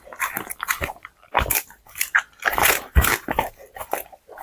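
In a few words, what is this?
dog chewing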